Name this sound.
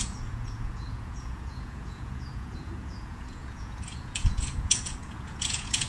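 climbing gear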